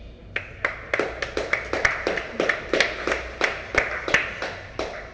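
Scattered hand claps from a few people in a small audience: separate, uneven claps, about three or four a second, starting about half a second in and stopping about a second before the end.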